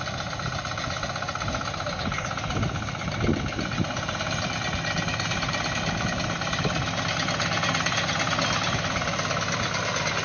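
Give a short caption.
Walk-behind reaper's engine running steadily while the machine's cutter bar mows a black gram crop.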